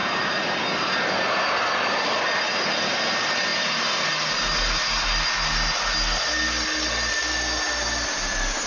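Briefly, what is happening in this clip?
Boeing 747 passing low overhead on final approach: the steady roar of its four jet engines with a high fan whine, growing louder as the plane nears.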